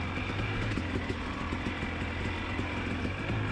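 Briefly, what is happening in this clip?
Enduro dirt bike engines revving up and down under off-road riding, their pitch rising and falling again and again.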